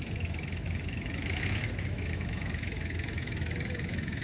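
Car engines idling with a steady low rumble.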